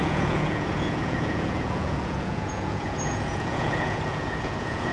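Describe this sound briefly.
Semi trucks' diesel engines running as the trucks roll slowly past.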